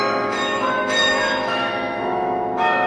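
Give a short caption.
The Laura Spelman Rockefeller Memorial Carillon's bells are played from the hand keyboard, struck in quick succession so that many bells ring over one another.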